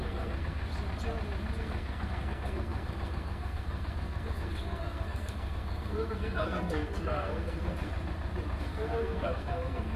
in the Park, Construction noise, Elderly chatting, Student